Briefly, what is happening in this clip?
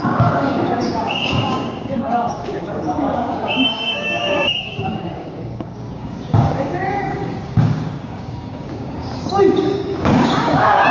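A volleyball being struck again and again in play: sharp slaps of hands on the ball as it is served, set and spiked, and thuds on the court floor.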